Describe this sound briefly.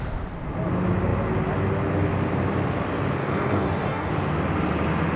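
Diesel engines of Japanese medium-duty trucks: one truck pulls away and drives off along a road.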